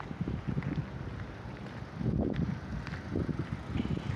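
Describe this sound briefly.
Footsteps on asphalt and the scuffing and knocking of a handheld phone being carried, in irregular thumps.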